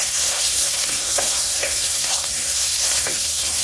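Sliced onions, green chillies, ginger and curry leaves sizzling in hot oil in a wok, stirred with a wooden spatula that gives light, irregular taps and scrapes against the pan.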